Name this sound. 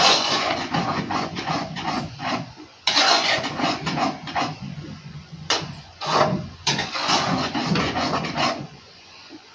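spoon scraping pot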